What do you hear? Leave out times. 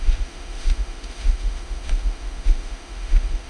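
Footsteps of two people walking through leaf litter on a forest trail, picked up as low thumps at a steady walking pace.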